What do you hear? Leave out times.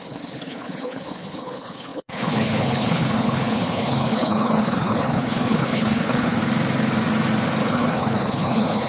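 A small engine running steadily.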